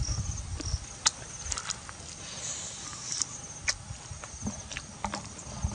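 Insects chirping in a high, pulsing trill, with scattered crisp clicks of someone chewing fried fish.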